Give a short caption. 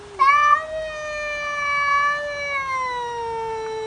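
Two domestic cats moaning at each other in a standoff: a faint low moan.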